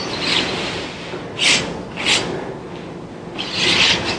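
A handful of soft, short rustles and rubs, the longest near the end, from a cotton karate uniform and bare hands and feet shifting on a carpeted floor during a wide-leg floor stretch.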